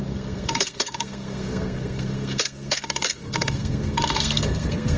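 Airsoft guns firing: sharp single shots about a second in and again around three seconds, and a short rapid burst about four seconds in. Under them runs the steady low drone of an armored car's engine.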